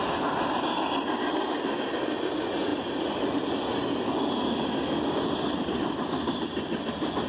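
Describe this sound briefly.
Freight train cars rolling past at speed: a steady, loud rumble and clatter of steel wheels on the rails, with no break.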